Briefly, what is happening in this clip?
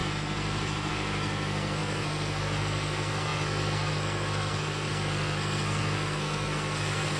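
Engine on board a fishing boat running steadily, an even low hum with no change in speed.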